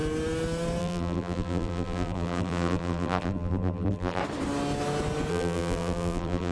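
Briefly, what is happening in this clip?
Dirt bike engine accelerating hard up through the gears.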